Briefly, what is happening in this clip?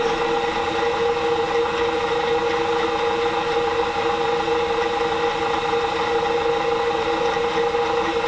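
Small drill press motor running steadily at high speed while a fine bit drills small bolt holes in a cast iron cover plate.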